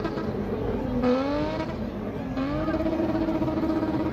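BMW M20 straight-six engine revving hard. The revs rise, fall back about a second in, then climb again and are held high and steady through the second half.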